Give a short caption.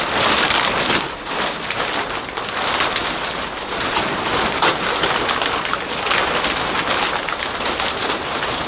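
Silver foil wrapping crinkling and rustling loudly as it is pulled off a large machine, with dense crackles.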